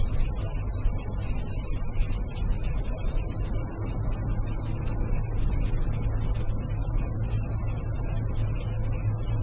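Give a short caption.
Steady high-pitched chorus of cicadas buzzing without a break, over a low steady hum.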